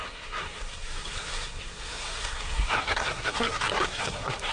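Pit bull–type dogs panting fast, louder from about three seconds in.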